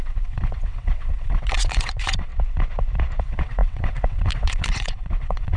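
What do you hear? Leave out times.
A cocker spaniel puppy's running steps jolting a harness-mounted GoPro: a quick, uneven run of knocks and thuds.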